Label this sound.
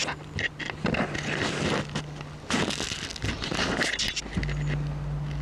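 handling noise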